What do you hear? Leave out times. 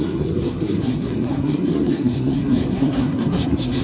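Hoof trimming on a pony's overgrown hoof: sharp clicks and scraping from hoof nippers and a hoof knife.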